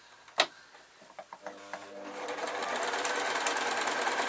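Domestic electric sewing machine stitching through layered quilt fabric. After a sharp click about half a second in, the machine starts slowly about one and a half seconds in and speeds up to a fast, steady stitch.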